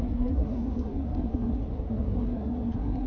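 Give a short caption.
Car cruising at highway speed, heard from inside the cabin.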